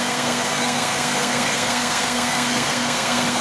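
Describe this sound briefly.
Twin-turbo 615-cubic-inch methanol big-block V8 making a full-throttle dyno pull at 20 psi boost.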